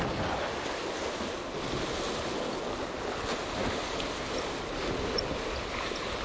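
Ocean waves washing and breaking against the boulders of a rock jetty, with wind buffeting the microphone.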